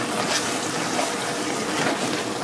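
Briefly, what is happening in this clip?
Chicken masala sizzling and crackling in an uncovered pan over medium-high heat as it is stirred, with the last of the liquid cooking off and the masala drying onto the chicken.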